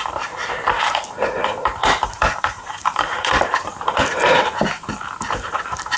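Light, irregular clicks and taps of small plastic scale-model parts and a screwdriver being handled while a part is screwed in place.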